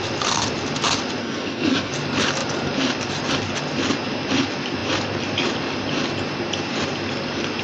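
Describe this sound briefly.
Biting and chewing a disk of freezer frost: crisp, icy crunches, some single.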